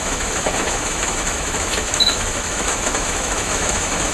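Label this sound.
clicks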